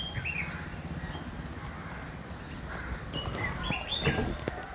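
Birds chirping in short calls, with a few sharp clicks and knocks near the end from the plastic pump head of a portable pressure washer being pressed onto its motor housing.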